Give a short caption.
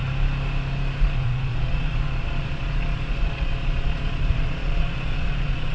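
Side-by-side UTV engine running.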